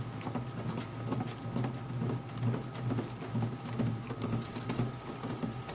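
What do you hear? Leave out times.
Composite softball bat turning between the pressure rollers of a hand-operated bat-rolling machine: a steady rumble with a constant stream of small clicks and ticks.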